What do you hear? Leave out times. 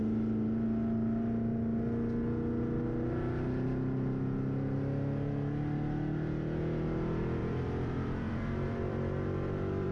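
Supercharged V8 of a Saleen S197 Mustang GT heard from inside the cabin at speed on a road course, the engine note climbing steadily as the car accelerates.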